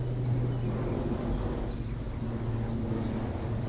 新農街501巷, Yangmei Dist., Taoyuan City - Near the railroad tracks
Birds sound, train runs through, Traffic sound, The plane flew through, Near the railroad tracks
11 August 2017, 17:31